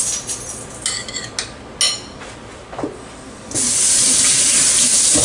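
Kitchen tap running in two spells, the second about three and a half seconds in and lasting about two seconds, with a couple of short ringing clinks of metal or dishes in between.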